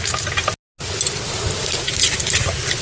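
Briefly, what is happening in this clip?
Scattered small clicks, taps and rattles of hands fitting parts on an electric scooter's stem, with a hex key working in a plastic-and-metal clamp.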